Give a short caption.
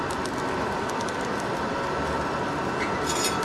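Steady rushing noise.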